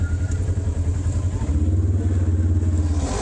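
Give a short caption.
Polaris RZR side-by-side engine idling with a steady low throb.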